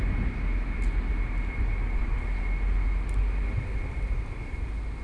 Fugang, Yangmei, Taoyuan County - Small Town
Small Town, Traffic Noise, Aircraft flying through, Distant thunder hit, Train traveling through, Sony PCM D50+ Soundman OKM II